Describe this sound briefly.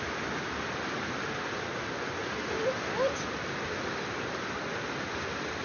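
Fast whitewater rushing and churning at the foot of a concrete wall: a steady, even rush of water.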